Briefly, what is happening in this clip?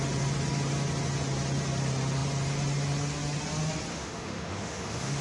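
A motor runs steadily with a low hum over a constant hiss.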